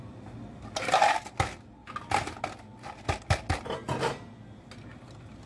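Ice cubes clattering into a clear plastic cup: a rattling burst about a second in, then a run of sharp clinks that stops a little past the middle.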